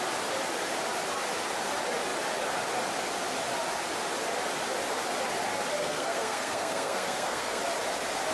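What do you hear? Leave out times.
Heavy tropical downpour: steady rain with water gushing off the roof in a thick stream from a spout.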